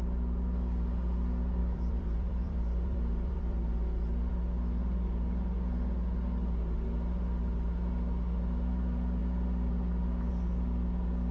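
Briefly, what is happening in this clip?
Diesel engine of a piece of construction plant (excavator or telehandler) running at a steady speed: a loud, constant low drone that does not change.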